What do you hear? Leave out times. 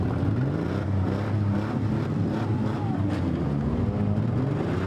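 Several demolition derby cars' engines revving up and down together as they drive around the arena.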